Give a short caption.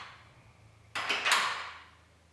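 A door rattling and clattering in its frame in three short bursts, each a quick cluster of sharp strikes that dies away: someone on the other side trying or shaking the door.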